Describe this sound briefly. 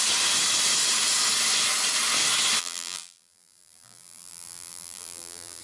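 SpeedBlaster gravity-feed media blaster running on compressed air (about 90 psi), blasting fine abrasive grit onto a plastic bracket inside a plastic bucket to roughen it for bonding. A few short squirts on the trigger come first.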